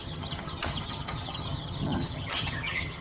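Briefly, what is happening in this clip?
Birdsong: short quick runs of high, falling notes.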